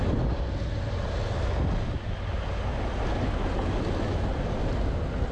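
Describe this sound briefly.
Honda Africa Twin's parallel-twin engine running under way on a dirt road.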